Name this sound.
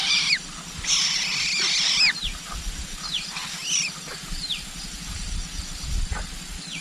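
bird chicks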